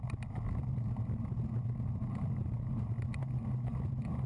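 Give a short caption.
Steady, loud rumble of wind buffeting and road vibration on a GoPro mounted on a road bicycle riding at race speed, with no break or change.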